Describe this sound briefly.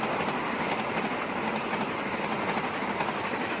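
Argo Cirebon express passenger train passing at high speed close by.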